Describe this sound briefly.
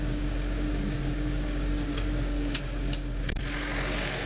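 Fendt 209 V tractor's diesel engine running steadily under load, heard from inside the cab while it drives a vineyard mulcher; the mulcher itself is barely heard.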